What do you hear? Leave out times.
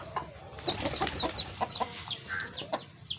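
Domestic hens clucking now and then over a near-continuous chatter of rapid, high, falling chirps from small birds.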